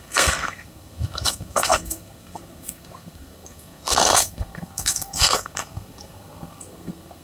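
Eating sounds: a plastic spoon and fork scraping food out of aluminium foil takeaway trays. Four or five short, crunchy, crinkly scrapes, the loudest about three and a half seconds in as the spoon digs into a tray.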